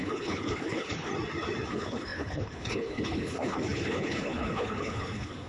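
Express train passenger coaches rolling past, with a steady rumble and the clatter of wheels over rail joints. A sharper knock comes about three seconds in.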